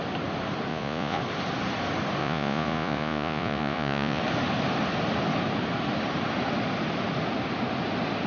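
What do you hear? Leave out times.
Ocean surf breaking on a sandy beach.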